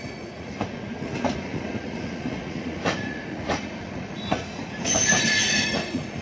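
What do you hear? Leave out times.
Passenger coaches rolling slowly past, their wheels clicking over rail joints, as the train brakes to arrive at the station.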